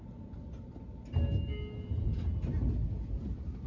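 Smartphone camera being picked up and moved off the train's front window: loud rubbing and bumping on the microphone, starting suddenly about a second in, with a harder bump near the end. A brief set of high steady tones sounds about one and a half seconds in.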